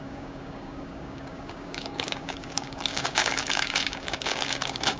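Clear plastic bag crinkling and crackling as a small figure is worked out of it, a dense run of crackles starting about two seconds in.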